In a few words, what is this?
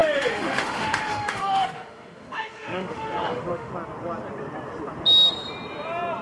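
voices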